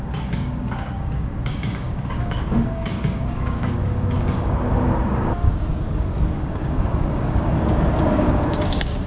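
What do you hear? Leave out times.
Workshop noise around a car being raised and worked on.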